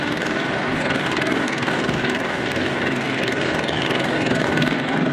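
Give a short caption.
Kubota RT140 power tiller's single-cylinder diesel engine running steadily as the tiller pulls a loaded rice trailer through sticky mud.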